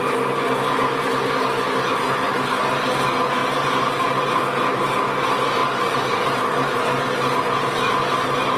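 Metal lathe running steadily under slow power feed while a knurling tool rolls a knurl into a spinning brass bar: a constant motor and gear hum with a steady whine that does not change.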